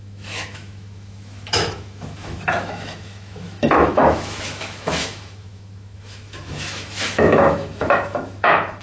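Wooden breadboard end handled on a solid-wood tabletop: knocks and scrapes of wood on wood as the strip is slid, lifted and set down. There is a sharp knock about one and a half seconds in, and clusters of knocks and scrapes around the middle and again near the end.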